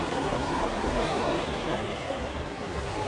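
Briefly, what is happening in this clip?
Surf breaking on a sandy beach.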